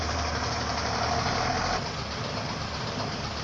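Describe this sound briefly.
Flatbed tow truck's engine running as the truck reverses up to the garage.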